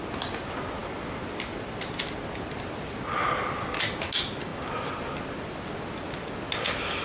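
Scattered sharp plastic clicks and taps as the clear plastic layers of a Raspberry Pi 4 case are handled and fitted together, about half a dozen in all, the loudest about four seconds in, with faint handling rustle between.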